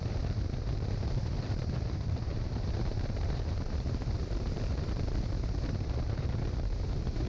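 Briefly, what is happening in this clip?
Car engine revving up and down as the car is driven hard through an autocross course, under a heavy rumble of wind buffeting the microphone.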